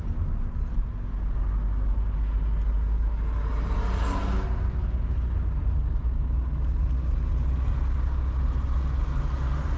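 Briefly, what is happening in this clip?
A car driving along a street, heard from inside the cabin: a steady low rumble of engine and tyres.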